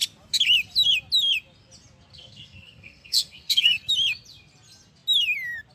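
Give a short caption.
Male oriental magpie-robin singing: loud, rapid phrases of clear whistled notes, mostly quick downward sweeps.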